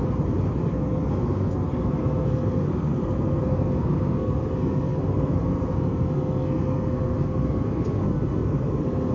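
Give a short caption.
Steady engine and airflow noise inside the cabin of a Boeing 737 MAX 9 with CFM LEAP-1B engines, heard from a window seat beside the wing.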